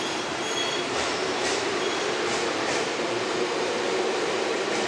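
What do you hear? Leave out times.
JR West 221 series electric train pulling out of the station and gathering speed: its cars rumble past, and a traction-motor hum grows louder and climbs slightly in pitch as it accelerates, with an occasional clack from the wheels.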